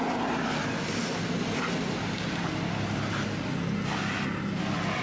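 A small engine running steadily at idle, a low even hum throughout, with a few faint taps and leaf rustles from a small monkey climbing down a potted shrub.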